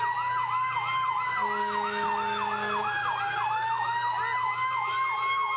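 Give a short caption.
Fire truck sirens sounding together.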